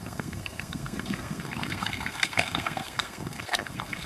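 Seawater lapping and trickling at the surface, with many small irregular splashes and drips.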